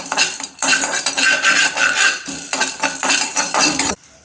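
Black plastic spatula stirring and scraping black peppercorns and cumin seeds as they dry-roast in a non-stick kadai, in several runs of strokes with short breaks; it stops suddenly about four seconds in.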